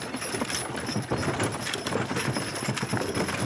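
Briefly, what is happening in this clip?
Horses' hooves clip-clopping with the jolting rattle of a horse-drawn wagon on a bumpy dirt track.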